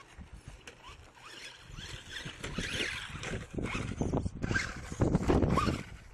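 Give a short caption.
Traxxas Stampede 4x4 radio-controlled monster truck driving across grass and pavement: its electric motor whines as the throttle changes, with a rattle of tyres and chassis.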